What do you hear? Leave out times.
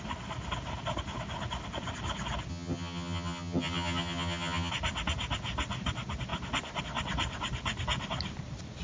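Pencil shading on paper.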